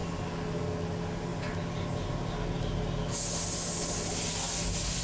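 Ganz-Mavag electric multiple unit standing at a platform with a steady hum, then a sudden loud hiss of compressed air released from its air system about halfway through.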